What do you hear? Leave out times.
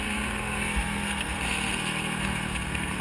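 Dirt bike engine running as the bike rides along a gravel road.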